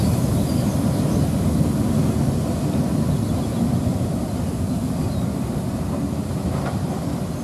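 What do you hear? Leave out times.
ČSD class 555.0 steam locomotive rolling slowly past and moving away, a steady rumble from its running gear fading as it goes.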